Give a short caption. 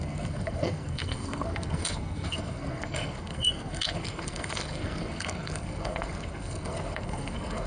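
Hand-cranked metal meat grinder crushing a tomato: wet squishing of the pulp as the auger turns.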